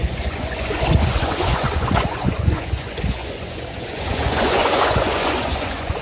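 Sea water lapping at the shore with wind rumbling on the microphone, a few light knocks early on, and a louder wash of water swelling and fading about four and a half seconds in.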